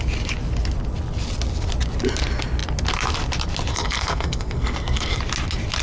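Thin clear plastic packet crinkling and crackling as a stack of paper die cuts is handled and slid back into it. The first half is quiet, then scattered crackles become busier from about halfway through.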